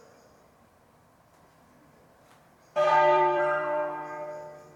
Via Bossi, Pavia, Italy - Another concert for bells and dog
Sunday concert from the same church and the same dog
4 November 2012